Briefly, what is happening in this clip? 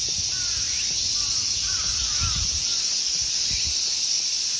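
Steady high-pitched chorus of summer insects, with scattered short bird calls.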